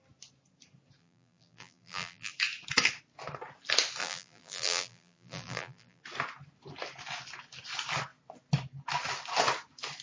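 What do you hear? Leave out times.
Plastic wrap being torn off a box of Upper Deck hockey cards and the foil card packs inside crinkling as they are pulled out and stacked.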